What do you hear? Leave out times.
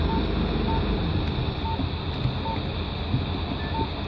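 Nokia 1600 keypad tones.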